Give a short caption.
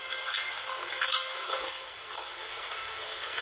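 Close-up eating sounds from a Gugu Cone ice cream cone: about eight sharp, separate crunches and crackles as the wafer cone and its paper sleeve are bitten and handled.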